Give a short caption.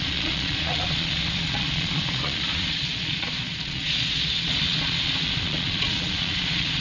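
Ground beef, diced carrots and peas sizzling in a nonstick pan over a steady low hum.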